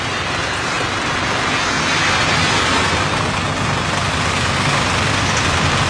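Car noise heard from inside the car: a steady engine rumble with road hiss.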